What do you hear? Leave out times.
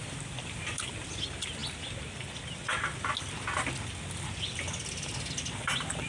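A person eating spicy pork intestine and raw vegetables, with scattered sharp chewing and lip-smacking clicks over a low background hum.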